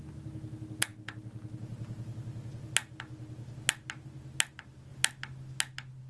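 Click-type torque wrench set at 100 inch-pounds being pulled again and again against a hex shaft glued into a wooden handle, giving a string of sharp clicks at uneven spacing, closer together in the second half. Each click is the wrench reaching its set torque. A low steady hum sits underneath.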